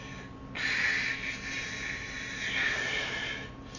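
A man's long, soft breath out, a hissing exhale against hands held to his mouth. It starts about a second in and fades out near the end.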